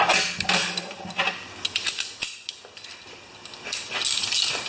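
Small metal parts and hand tools being handled, making light metallic clinks and rattles, with a quick run of sharp clicks a little over one and a half seconds in and a rustle near the end.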